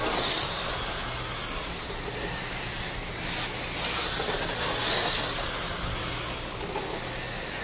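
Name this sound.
RC car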